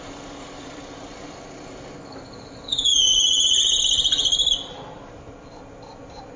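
Drill bit squealing as it bores into a dense kingwood pen blank spinning on a wood lathe: a loud, shrill, warbling screech of about two seconds, starting about two and a half seconds in. The steady whine of the running lathe sits beneath it.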